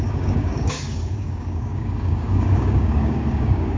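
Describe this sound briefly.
Diesel engines of Hino 500 concrete mixer trucks running as a steady low rumble while the trucks manoeuvre.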